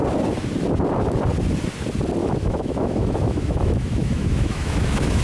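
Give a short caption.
Rough sea surging and foaming in a deep hole in coastal rock, with surf breaking along the shore, heavily mixed with wind buffeting the microphone.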